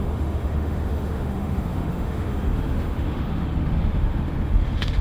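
Steady low rumble of a nearby motor vehicle running in a parking lot, with a faint click near the end.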